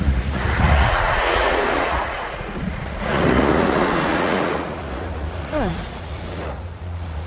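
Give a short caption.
Skis scraping over packed snow in two long swishes.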